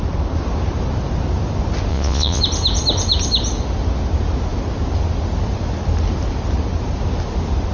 Minstead, UK - 044 Glorious Day